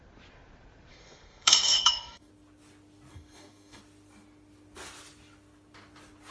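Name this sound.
glass bottle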